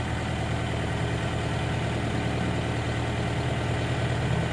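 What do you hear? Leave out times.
Mitsubishi Strada Triton's diesel engine idling steadily at a raised idle of about 1,175 rpm while the scan tool runs the small injection quantity learning for newly fitted injectors and ECU.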